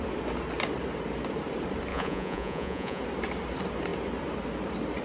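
Steady rushing background noise in a room, with a few faint light taps and rustles as a paper shopping bag and a boxed GoPro are handled.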